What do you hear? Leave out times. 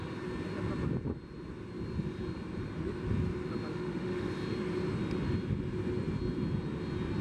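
Airbus Beluga ST's two General Electric CF6-80C2 turbofans running steadily on the ground, a constant jet rumble with a held whining tone and no spool-up.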